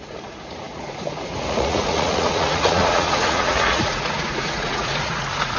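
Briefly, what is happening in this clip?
Dacia Duster 1.3 TCe four-wheel-drive SUV driving up close and past, its turbocharged four-cylinder petrol engine running under light throttle as the tyres churn and squelch through wet mud and leaf litter.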